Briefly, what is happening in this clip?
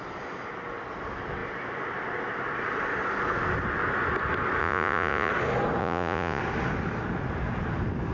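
A passing motor.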